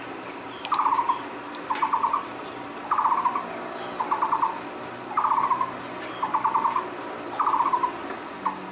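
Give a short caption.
Taiwan barbet calling.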